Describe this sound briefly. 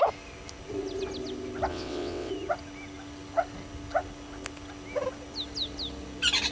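Wild birds calling.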